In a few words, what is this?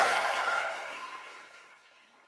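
audience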